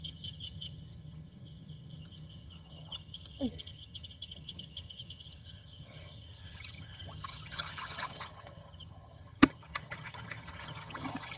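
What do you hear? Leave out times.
Background wildlife calling in a high, pulsing trill that comes and goes in bursts, over a low steady hum.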